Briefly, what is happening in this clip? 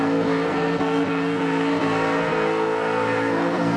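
Holden Commodore V8 held at high revs in a burnout, the rear tyres spinning and smoking; a steady, loud engine note with tyre noise.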